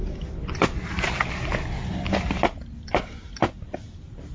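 About six sharp knocks at irregular intervals, with a soft rustle between the second and third.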